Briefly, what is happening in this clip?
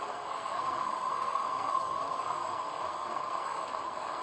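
Car driving along a paved road, recorded from inside: steady road and engine noise.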